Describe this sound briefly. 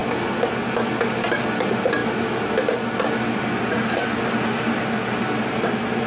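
A metal spoon clicking and scraping against a plastic container and a metal sheet pan while sliced almonds coated in syrup are tossed and spread out: scattered sharp clicks.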